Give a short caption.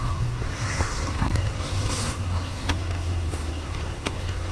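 People eating: chewing and lip smacking over a low steady hum, with scattered small sharp clicks.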